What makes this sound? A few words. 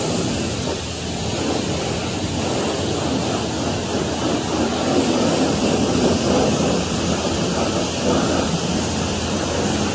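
pressure washer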